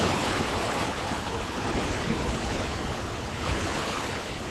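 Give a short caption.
Sea waves washing onto the shore.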